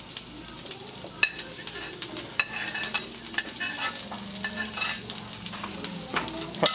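Food frying hard in oil in a pan over a wood fire, a steady sizzle with frequent sharp scrapes and clicks of a utensil stirring against the pan. The pan is running too hot: it is starting to burn on one side because the fire is too big.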